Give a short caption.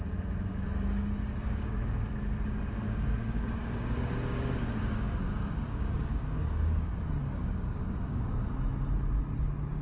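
Car driving on a highway: a steady low engine and tyre rumble.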